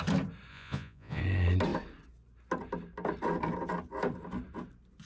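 Adjustable wrench knocking, clicking and scraping on a brass compression-fitting nut and ball valve as the nut is tightened onto copper pipe, with the valve held by hand against the turning. The clicks come thickest in the second half.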